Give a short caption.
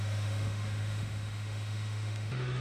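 Steady diesel engine hum of road-surfacing machinery, a chip-spreading dump truck and a double-drum road roller, running through the whole stretch.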